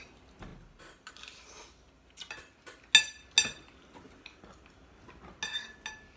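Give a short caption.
Cutlery clinking and scraping against ceramic plates and bowls in scattered, irregular strokes.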